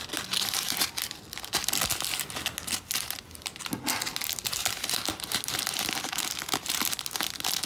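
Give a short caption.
Small clear plastic bags of resin diamond-painting drills crinkling and rustling as they are handled and cut open with scissors.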